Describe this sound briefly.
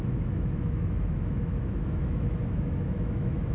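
Airbus A320 cabin noise heard from a window seat on approach with the aircraft configured for landing: a steady low rumble of the CFM56 engines and rushing air, with a constant mid-pitched hum running through it.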